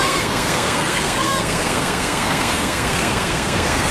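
Wind rushing over the microphone of a moving motorcycle: a loud, steady noise with no letup, with a couple of faint brief voice-like calls in the first second and a half.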